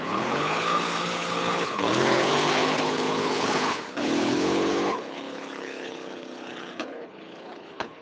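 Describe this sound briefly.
Red Bull Lexus drift car's engine revving hard as it slides past, the revs climbing and dropping several times over a hiss of tyres and dust.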